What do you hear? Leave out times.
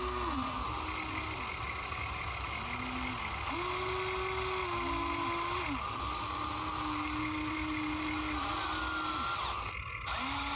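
Huina 1593 RC excavator's electric motors whining in short runs, the pitch stepping up and down as the boom, arm, bucket and swing are worked one after another.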